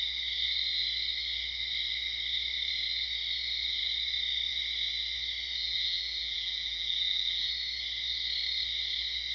Soundscapes > Nature
A short recording of my backyard in the fall of 2025. This is rural northern Arkansas, in the foothills near the Ozark National Forest.